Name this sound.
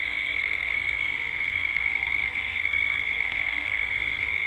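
cicada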